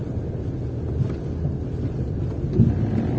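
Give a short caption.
Car cabin noise while driving slowly on a dirt forest road: a steady low rumble of engine and tyres.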